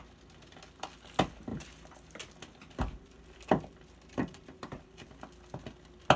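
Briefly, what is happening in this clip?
Old cast iron sewer pipe crunching and cracking as it breaks apart while new pipe is slowly pulled through it: loud, irregular cracks.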